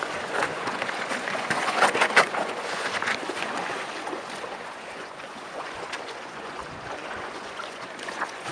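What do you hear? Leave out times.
Seawater lapping and splashing against the rocks of a breakwater.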